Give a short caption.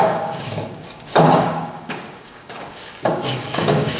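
Exhaust manifold being wiggled out of a Hemi V8's engine bay, knocking and scraping against the surrounding metal in irregular clanks and rattles.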